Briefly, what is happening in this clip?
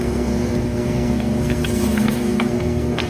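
A steady mechanical hum, with scattered light clicks and taps as small metal connector parts and the welding machine's plastic panel are handled.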